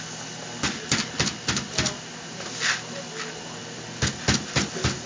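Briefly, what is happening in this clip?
Green coffee beans poured from a metal scoop into a plastic bucket: a run of sharp clicks and rattles as the beans and scoop strike the bucket.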